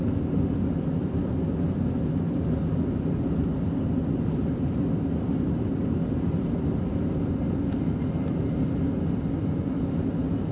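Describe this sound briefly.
Steady, loud roar of an Airbus A320 on its takeoff roll, heard inside the cabin: the jet engines at takeoff power together with the rumble of the wheels on the runway.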